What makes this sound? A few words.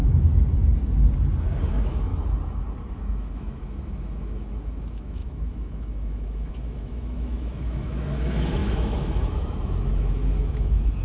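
car interior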